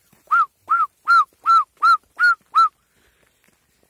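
A herder whistling to drive a flock of goats and sheep: seven short, quick whistles in a row, each rising and falling in pitch.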